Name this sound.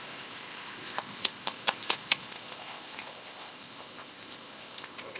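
sizzling meat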